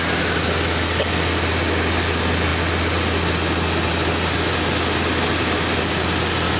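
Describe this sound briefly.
Cabin noise inside a small passenger aircraft: the engines' steady low drone and hum under a broad rushing hiss, unchanging throughout.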